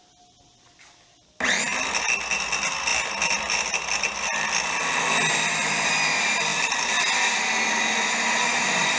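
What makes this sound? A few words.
circular saw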